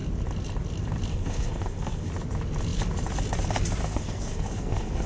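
Steady low rumble of a moving car heard from inside the cabin: road and engine noise.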